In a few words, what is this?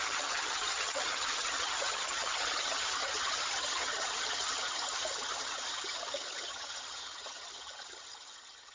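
stream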